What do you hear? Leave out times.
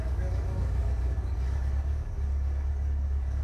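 Tuned car engine running on a chassis dynamometer: a loud, steady deep rumble.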